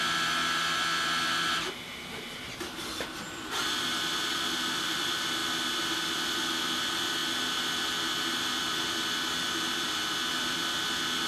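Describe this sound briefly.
Citizen Cincom L32 sliding-head CNC lathe running.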